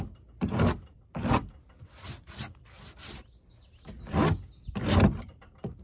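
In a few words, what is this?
rasp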